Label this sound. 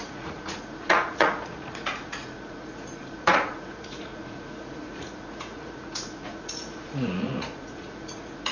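cutlery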